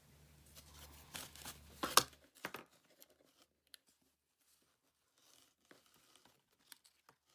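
Handling noise of plastic toy figurines being moved and set down on a paper-and-cardboard toy bedroom: light rustles and clicks, the sharpest about two seconds in. A low hum stops about two and a half seconds in, leaving only scattered faint taps.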